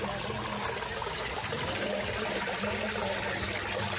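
Small waterfall running over stacked flat stones and splashing steadily into a pond.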